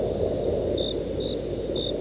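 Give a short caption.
Cricket chirps for a night-time ambience.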